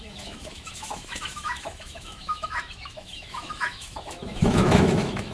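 Domestic chickens roosting in a tree, clucking softly with scattered short calls. About four and a half seconds in, a brief louder rush of noise lasting about half a second.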